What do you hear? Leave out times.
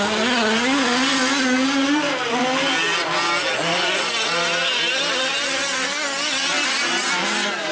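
Several 1/5-scale gas RC trucks' small two-stroke engines buzzing at once, each revving up and down as they race, their pitches overlapping and crossing.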